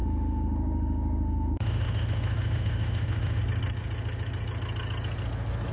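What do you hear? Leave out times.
An engine running steadily with a low hum.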